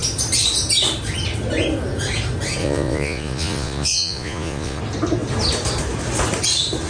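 Racing pigeons in a loft cooing several times, with scattered wing flaps and clattering among the perches.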